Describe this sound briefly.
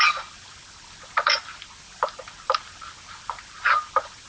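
Scattered sharp clinks and knocks of crockery and utensils being handled, irregular.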